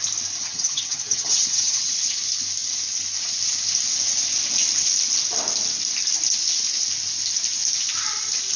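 Sliced onions sizzling in hot sesame oil in an aluminium kadai: a steady high hiss with small crackles spattering through it.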